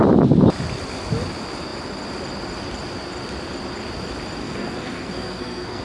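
Insects trilling steadily at one high pitch over a low background hiss. The first split second holds a loud burst of rough outdoor noise that cuts off abruptly.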